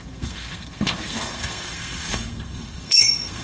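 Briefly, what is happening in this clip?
Steel wrench clinking on the bolt of a blower's bearing-bracket arm as the bolt is turned, in repeated bursts of small metal clicks, each with a short ring.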